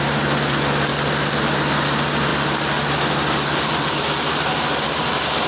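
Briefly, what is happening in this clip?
Tilmor 520 row-crop tractor's engine running steadily while working the field.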